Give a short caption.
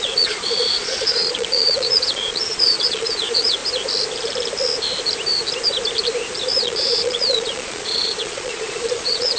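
Black grouse cocks bubbling (rookooing) on the lek: a continuous low, burbling chorus.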